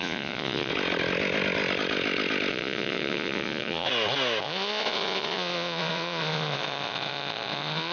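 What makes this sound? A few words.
chainsaw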